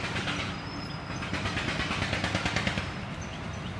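A motor vehicle's engine running steadily, a low rumble, with a rushing hiss that swells between about one and a half and three seconds in.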